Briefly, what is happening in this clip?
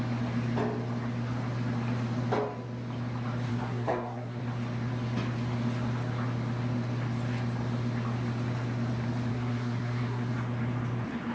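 A knife slicing through a cooked ribeye steak on a cutting board, with a few short knocks of the blade against the board.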